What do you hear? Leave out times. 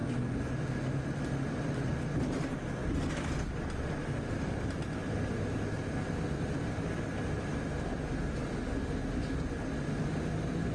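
Interior of a Volvo B8RLE bus under way: its rear-mounted six-cylinder diesel engine and drivetrain running with road noise, the engine pitch rising and falling with the driving. A thin steady high whine runs throughout.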